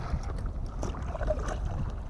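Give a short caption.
Kayak being paddled.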